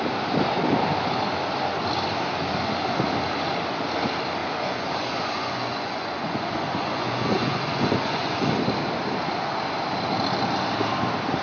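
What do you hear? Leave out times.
Yamaha V-Star 250's small V-twin engine running at low speed, mixed with wind on the microphone that gusts now and then.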